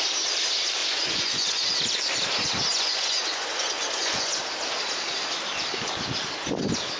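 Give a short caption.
Outdoor wildlife chorus: steady, dense high-pitched chirping throughout.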